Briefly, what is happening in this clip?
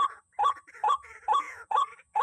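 White-breasted waterhen calling.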